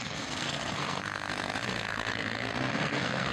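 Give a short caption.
Motocross motorcycle engines revving up and down with the throttle as the racers ride the track.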